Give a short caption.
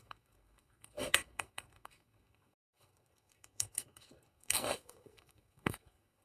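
Ringneck parakeet crunching and cracking a piece of blue plastic with its beak: a few scattered, faint, sharp crunches and clicks with pauses between.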